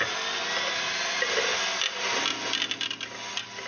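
Electric hand mixer running on a low setting, its beaters whisking a thin, runny mix of egg yolk, vinegar and lemon juice at the start of making mayonnaise. From about halfway, a run of clicks and knocks joins the motor as the beaters strike the bowl.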